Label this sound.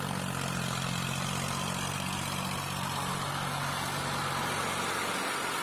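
tractor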